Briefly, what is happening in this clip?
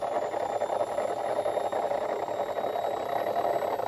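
Hoover automatic washing machine drum in its high-speed spin, making a loud rumbling noise with a whine.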